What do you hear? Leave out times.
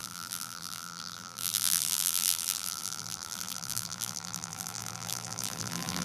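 A chorus of 17-year periodical cicadas drones steadily at one high pitch.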